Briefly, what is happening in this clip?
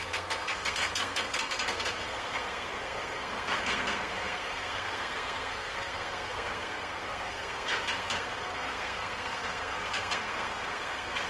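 Excavator-mounted hydraulic rock breaker hammering limestone over a steady diesel engine.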